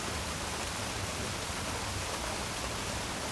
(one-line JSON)
{"title": "Selce, Slovenija - Small waterfall from Britna stream", "date": "2020-01-19 11:39:00", "description": "Small waterfall from Britna stream on path to Gregocicev waterfall. Recorded with Zoom H5 and LOM Uši Pro.", "latitude": "46.22", "longitude": "13.66", "altitude": "262", "timezone": "Europe/Ljubljana"}